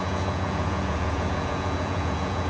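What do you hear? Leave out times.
JR Central HC85 hybrid diesel train's engine running steadily at the platform.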